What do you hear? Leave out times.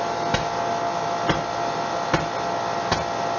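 Homemade micro jet propane burner running on a high-velocity air jet, a steady rush of air and flame with a whistling tone.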